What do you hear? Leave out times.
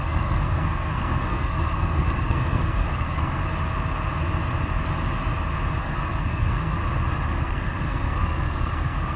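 Steady rumble of wind rushing over the microphone and wheels rolling on asphalt at downhill speed, with a faint steady whine above it.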